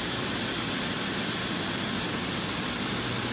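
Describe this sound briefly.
A bank of VMek Element optical color sorters running soybeans at full rate: a steady, loud, dense hiss and patter of beans streaming down the chutes, with the sorters' compressed-air ejectors blowing out defective beans. A low machine hum runs underneath.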